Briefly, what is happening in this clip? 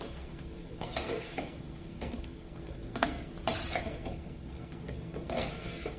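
Stainless steel slotted spoon stirring fried chicken wings through sauce in a kadai.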